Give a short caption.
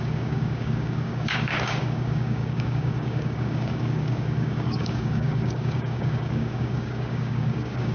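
A steady low hum runs throughout.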